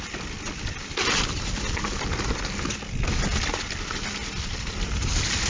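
Specialized Turbo Levo e-mountain bike rolling down a dirt singletrack: steady rumble of tyres and frame over the rough ground. A sudden loud swish about a second in, and a brighter hiss a little past the middle.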